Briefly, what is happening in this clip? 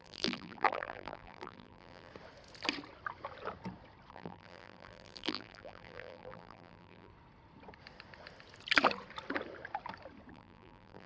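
Paddling a canoe.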